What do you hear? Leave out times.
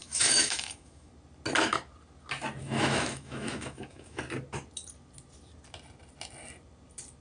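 Crunchy dry cereal being eaten and handled: long stretches of loud crunching and rustling.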